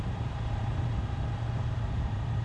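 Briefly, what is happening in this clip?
Honda 400X's parallel-twin engine running at a steady speed under way, its even low hum over a steady rush of road and wind noise, with no change in revs.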